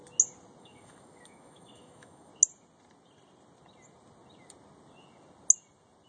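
Northern cardinal giving sharp, high chip calls: three loud single chips a couple of seconds apart, then two fainter ones near the end, over faint chirping of other birds in the background.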